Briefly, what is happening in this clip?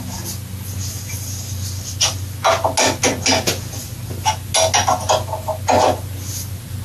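Irregular light clicks and taps of metal fittings and glass as a crystal chandelier arm is handled at a workbench, over a faint steady low hum.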